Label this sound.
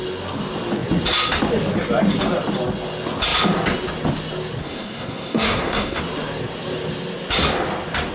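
gym equipment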